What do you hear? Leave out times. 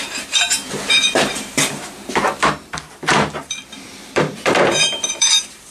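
Old rusty steel files laid into plastic trays on a wooden bench, with bottles and trays set down around them: an irregular series of knocks and clatter with some metallic clinks.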